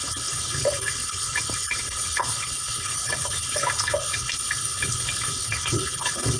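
A thin stream of water from a tap running into a sink: a steady splashing with many small, irregular drip ticks.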